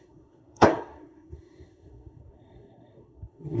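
A single sharp knock of a hard object against a hard surface about a second in, ringing briefly, followed by faint handling sounds.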